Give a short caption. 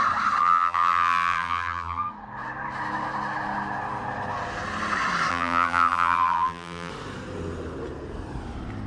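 A car doing donuts on concrete: the engine revving hard, its pitch rising and falling again and again, with the tyres squealing as they slide.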